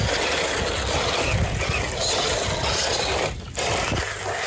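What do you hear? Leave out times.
Radio-controlled rock crawler trucks driving over a dirt track and through dry leaves and sticks, their tyres crunching and scraping, with a few brief knocks.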